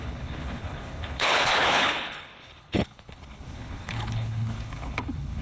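A single shot from a .22 rimfire sport pistol about one and a half seconds in, with a tail that dies away over about half a second, followed by a couple of faint clicks.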